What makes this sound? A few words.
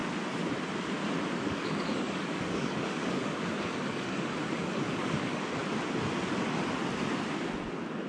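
river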